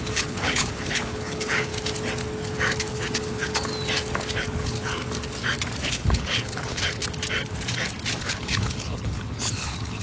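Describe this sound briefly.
French bulldog panting as it trots on a leash, a quick irregular run of short breaths and clicks.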